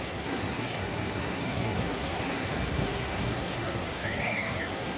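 Steady rushing noise of sea surf, mixed with wind on the microphone.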